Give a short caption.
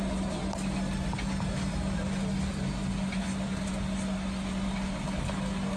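Steady cabin noise of a Boeing 737-800 taxiing with its CFM56 engines at idle, heard from inside the cabin. A constant low hum sits over an even rush of noise.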